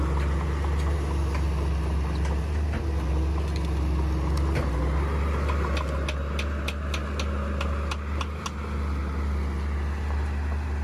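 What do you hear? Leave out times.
Bulldozer diesel engines running hard, the engine note rising and falling as the machines work under load.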